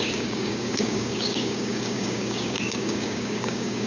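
A few faint, sharp clicks and taps of a phone's protective outer case being handled and snapped shut around the phone: one about a second in, a small one shortly after, and a quick pair near the end. Faint steady outdoor background noise runs underneath.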